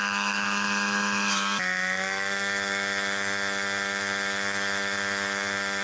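Small target drone's piston engine running on its launcher at a steady high buzz, dipping slightly in pitch about one and a half seconds in.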